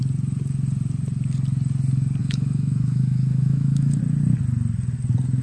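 A small engine running steadily, a low pulsing rumble that wavers briefly about four seconds in.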